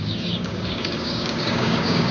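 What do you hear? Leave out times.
Scattered clicks and taps of hand tools and metal parts on a BMW S55 engine's top end while its fuel injectors are being removed.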